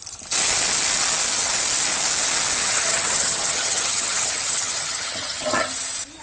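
Turmeric water with vegetable pieces poured into hot oil tempered with cumin and bay leaf in a karai, setting off a loud, steady sizzling hiss that stops abruptly near the end.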